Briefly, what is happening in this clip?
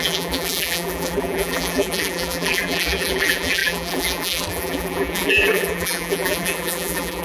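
Tap water running onto a copper water pot while hands rub and rinse it, with irregular splashes and drips throughout. This is the rinse that washes off the tamarind-and-salt scrub.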